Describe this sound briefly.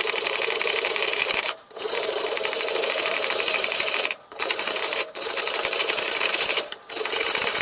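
Hand-held rotary tool with a cutting disc grinding off a screw head, a steady high whine and hiss broken by about five short pauses.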